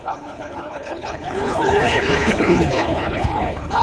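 Spectators along the touchline talking and calling out over one another, a steady babble of many voices.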